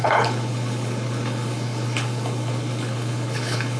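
A steady low electrical hum runs underneath, with faint handling of soft tortillas in a glass baking dish: a couple of light taps in the first half second, then only a few very faint ticks.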